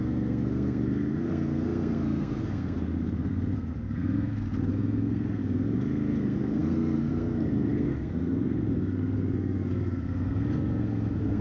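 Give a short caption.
Off-road vehicle's engine running and revving on a muddy track, its pitch rising and falling again and again as the throttle is worked.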